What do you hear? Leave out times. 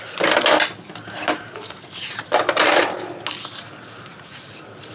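Stiff black cardstock being handled, slid and folded against an album page: a handful of short rustles and scrapes of heavy paper.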